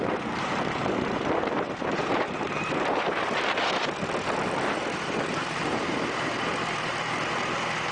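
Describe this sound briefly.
Motorbike engine running under way with heavy wind rushing over the microphone.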